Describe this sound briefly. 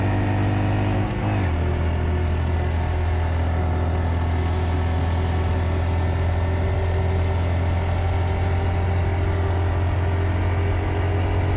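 Honda Monkey's single-cylinder four-stroke engine running steadily under way, heard from the rider's seat.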